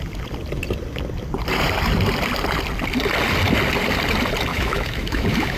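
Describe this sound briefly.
A grass carp thrashing and splashing at the water's surface as it is brought to the landing net.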